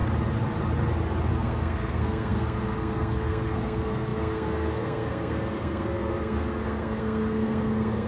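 Steady low machine hum with several held tones, with no break or change in level.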